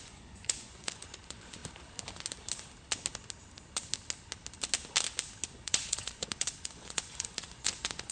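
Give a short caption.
Small wood campfire of split kindling crackling.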